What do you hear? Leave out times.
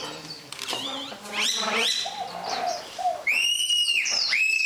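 Small birds chirping: quick, high, repeated chirps throughout.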